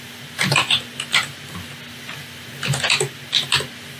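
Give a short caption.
Typing on a computer keyboard: three short runs of key clicks with pauses between them.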